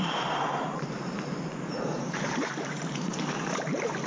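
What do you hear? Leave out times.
A small hooked river carp splashing and swirling at the water's surface close against the bank as it is played in, heard as an irregular run of splashes and knocks.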